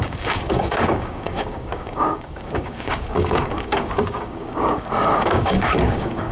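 Hands slapping onto and gripping the wooden holds of a snatch board made of two stacked fingerboards: a scatter of sharp knocks and taps, several in quick pairs, as the climber moves between rungs.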